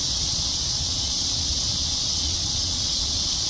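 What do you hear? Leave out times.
Dense, continuous chorus of summer insects: a steady high-pitched buzz that holds at one level without breaks, with a low rumble underneath.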